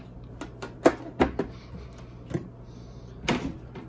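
Hockey card packs and their emptied tin being handled on a table: a handful of light, irregular knocks and clicks, with a short rustle about three and a half seconds in.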